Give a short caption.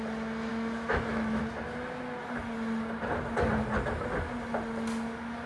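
Rear-loader garbage truck's engine revved up and held steady to drive the hydraulics, with clanks and bangs as a cart is tipped by the rear cart lifter and trash drops into the hopper.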